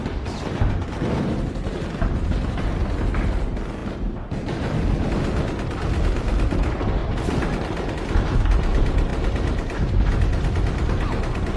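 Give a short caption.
Sustained gunfire.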